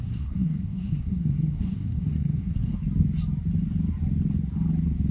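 Mother cat purring in a steady, pulsing low rumble while she nurses her newborn kittens.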